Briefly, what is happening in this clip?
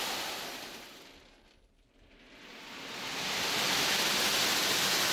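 Hand-worked wooden wave-effect machine, a long tray tilted by hand, making two long surges of hiss like surf washing on a shore. Each surge swells and dies away.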